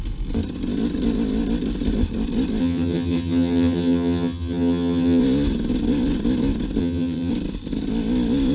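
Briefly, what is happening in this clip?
2008 KTM 300 XC single-cylinder two-stroke dirt bike engine being ridden off-road.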